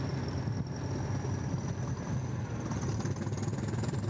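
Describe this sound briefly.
Diesel-electric multiple unit's English Electric diesel engine running at a station stop.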